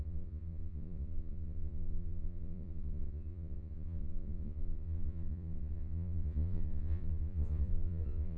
Tze-Chiang Limited Express, to Tainan station
North District, Tainan City, Taiwan, 3 September 2014